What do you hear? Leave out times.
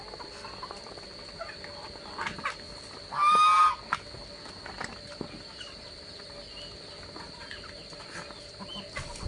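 Mixed flock of chickens, Muscovy ducks and domestic geese pecking food off the ground: scattered sharp pecks and short clucking calls.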